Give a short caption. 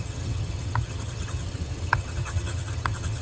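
Coloured pencils in use: irregular small clicks and taps of pencils being handled and set down, with some pencil scratching on paper.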